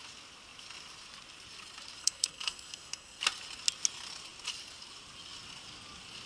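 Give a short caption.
Bicycle rolling along a paved cycle path: a steady rushing noise of the ride.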